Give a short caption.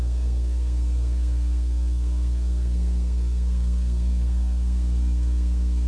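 Steady low electrical mains hum with a buzz of evenly spaced overtones, over a blank black stretch of old videotape with no programme sound.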